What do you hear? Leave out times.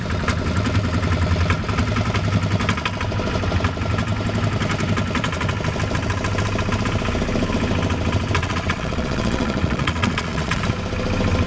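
A fishing boat's engine running steadily under way, a continuous low hum with a fast, even pulse.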